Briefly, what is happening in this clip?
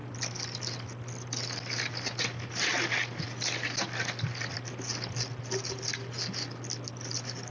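A thin plastic bag crinkling and rustling in irregular bursts as it is handled and wrapped around a glass vase, with small taps and scrapes of hands and tape on the glass. A steady low hum runs underneath.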